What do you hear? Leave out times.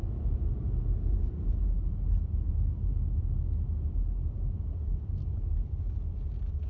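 Steady low rumble of a car's engine and tyres heard from inside the cabin while driving.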